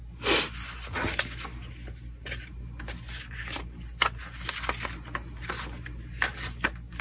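Paper and card being handled: a stack of notebook pages and its cover rustling and shuffling, with a few light, sharp taps and clicks scattered through.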